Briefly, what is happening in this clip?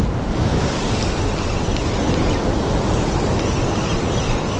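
Sea surf breaking and washing over shoreline rocks, a steady rushing with wind buffeting the microphone.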